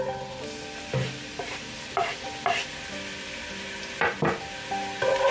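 Chopped spring onion sizzling and frying in hot oil in a nonstick pan, the hiss rising about half a second in. A few sharp knocks land around the middle.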